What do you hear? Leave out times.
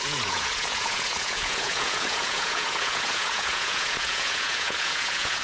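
Grouper frying in hot oil in a wok, a loud steady sizzle just after the fish has been turned over.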